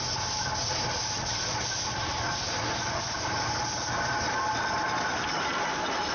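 Climax geared steam locomotive and NA-class steam locomotive 8A double-heading a train past at low speed: hissing steam over an even beat of exhaust chuffs, with the low rumble of the running train.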